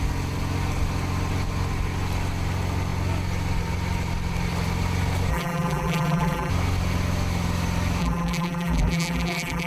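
Lamborghini Veneno's V12 engine idling steadily, an even low drone that holds without revving.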